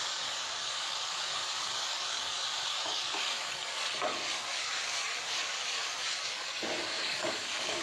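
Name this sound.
stir-fry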